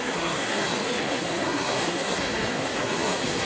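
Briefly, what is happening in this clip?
Freight train of steel tank cars rolling past: a steady loud rush of wheels on rail.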